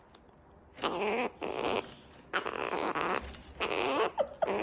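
Male gang-gang cockatoo making a run of short, rasping growls, after a brief quiet spell near the start.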